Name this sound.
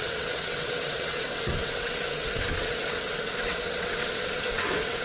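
frying pan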